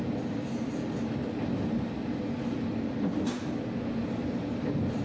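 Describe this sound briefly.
Sanriku Railway diesel railcar running along the line, heard from the cab: a steady engine drone under the rumble of the wheels on the rails, with scattered clicks.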